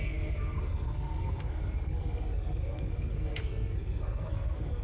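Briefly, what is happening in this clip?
Forest ambience: a steady high insect drone over a low steady rumble.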